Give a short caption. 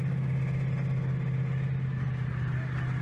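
Monster truck engine running with a steady, loud low drone, heard from inside the open cab.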